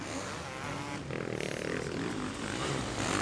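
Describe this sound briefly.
Beta 450 four-stroke motocross bike ridden hard on a dirt track.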